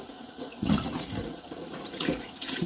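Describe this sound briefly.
Tap water running into a plastic measuring jug in a stainless-steel sink, splashing as a natural pork casing is held under the stream and filled to flush it through.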